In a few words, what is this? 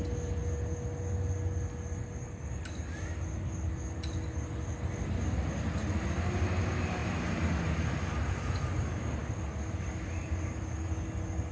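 truck engine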